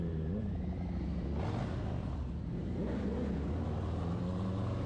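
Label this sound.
motorcycle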